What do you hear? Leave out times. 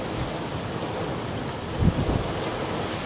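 Heavy rain pouring down onto paving and a garden, a steady hiss throughout.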